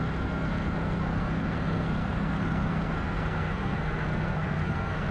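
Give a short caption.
Motorcycle engine running at a steady pace while riding, over a constant rushing noise.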